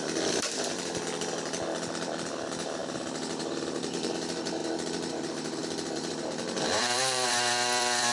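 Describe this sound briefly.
Two-stroke top-handle chainsaw alternating between full throttle and idle.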